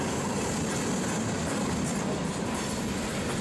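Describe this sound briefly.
Loaded freight cars of a passing train rolling by close up, steel wheels clacking over the rail joints.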